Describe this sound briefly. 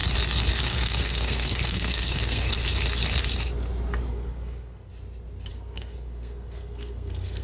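White sesame seeds being ground with a wooden pestle in a ceramic suribachi: a steady gritty rasping of seeds crushed against the grooved bowl, with two short breaks.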